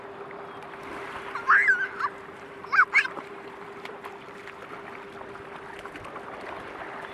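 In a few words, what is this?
child voice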